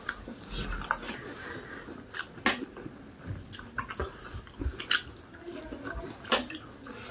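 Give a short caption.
Eating by hand from a steel plate: fingers mixing rice and curry against the metal, making irregular small clicks and scrapes, along with chewing.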